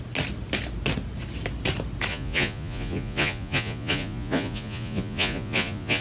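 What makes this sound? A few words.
playing cards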